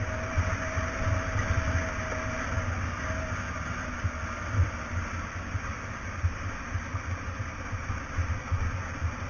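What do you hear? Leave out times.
Motorcycle running at a steady road speed, with wind rumbling on the camera microphone and a few sharp knocks from the ride over the gravel road.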